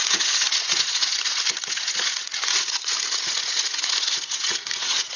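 A plastic carrier bag and a paper cookie bag crinkling and rustling as a hand digs a large cookie out. The rustling stops suddenly near the end.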